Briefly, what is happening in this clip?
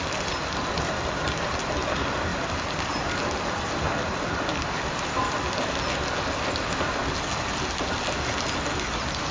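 Fowler steam roller creeping forward: a steady hiss.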